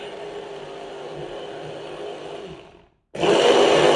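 Black+Decker 4-in-1 sports blender's motor running on large guava chunks with a little water and ice, which it fails to blend. It runs at a lower, steady level for about three seconds, stops for a moment, then runs loud again.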